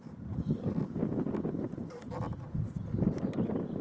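Wind buffeting the microphone, a low uneven rumble, with a few faint clicks.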